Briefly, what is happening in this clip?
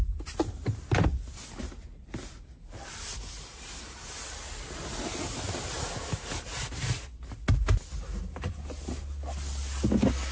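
Hands tapping, pressing and rubbing on a Lexus NX's interior trim (leather door armrest, padded dashboard, centre console), giving scattered soft knocks and thumps with quiet stretches between.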